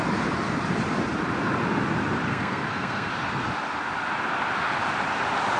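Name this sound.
ambient noise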